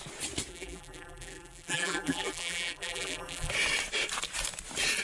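Camera handling noise: a few sharp knocks, then loud rustling and scraping close to the microphone as the camera is swung around and held up to the hunter's face.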